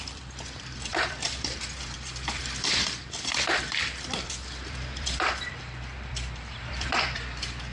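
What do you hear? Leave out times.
Armoured fighters sparring: sharp blows of training weapons striking shield and armour.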